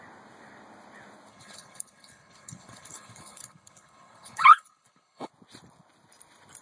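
A dog and a gopher scuffling on dry dirt, with light scuffs and ticks. One short, high animal squeal, which sweeps up and down, comes nearly four and a half seconds in and is the loudest sound.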